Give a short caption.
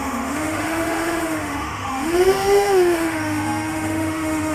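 Quadcopter's brushless motors and 10-inch three-blade propellers whining, the pitch rising and falling with the throttle.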